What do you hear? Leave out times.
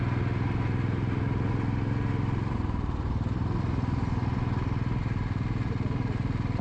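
Motorcycle engine running steadily at cruising speed, heard from the bike, with an unbroken low engine note.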